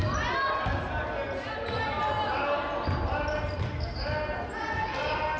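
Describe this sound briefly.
A basketball bouncing on a gym floor amid voices of players and spectators in a large, echoing hall.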